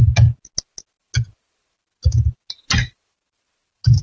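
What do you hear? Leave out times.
Computer keyboard being typed on: separate keystrokes, each a quiet click with a low thud, coming singly and in short irregular clusters with pauses between them.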